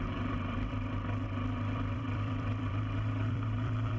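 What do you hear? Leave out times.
1995 Honda Foreman ATV's single-cylinder four-stroke engine running at a steady, even speed while the quad is ridden at a constant pace, with no revving up or down.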